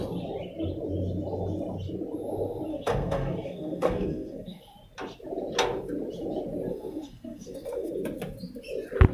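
Domestic pigeons cooing continuously, with a few sharp clicks in the middle and a sharp knock near the end, the loudest sound.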